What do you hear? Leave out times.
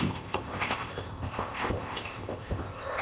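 Light handling noises.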